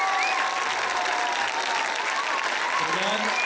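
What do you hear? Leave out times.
Audience applauding steadily, dense clapping with a few voices carrying over it.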